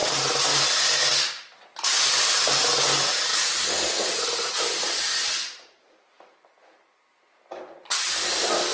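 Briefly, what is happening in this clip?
Homemade pneumatic C-frame dimpler with a 4-inch air cylinder, hissing in bursts of compressed air as it is cycled by its foot pedal to dimple rivet holes in aluminum wing skin.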